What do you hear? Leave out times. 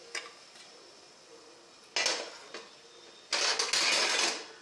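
Aluminium idli steamer lid and idli plates clanking and clattering as the cooked idlis are taken out of the steamer with a metal plate-gripping tongs: a scattering of sharp metal knocks.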